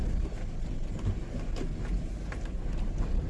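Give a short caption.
Diesel engine of a Tata 1512 truck running as it moves slowly, a steady low rumble with light rattles over it.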